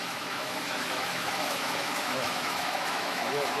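Meat frying in a wok over a gas burner: a steady, loud sizzle like rain. A voice speaks briefly near the end.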